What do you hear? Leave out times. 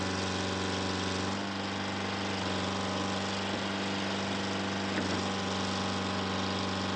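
Detroit Diesel 4-71 two-stroke diesel engine of a Dynahoe 200-4 backhoe-loader running steadily while the backhoe digs, its drone dipping briefly a few times.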